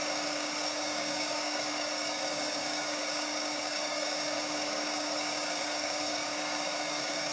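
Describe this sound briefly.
TipTop 1325 CNC router spindle running at high speed, its carving bit cutting relief into MDF board: a loud, steady, high-pitched whine.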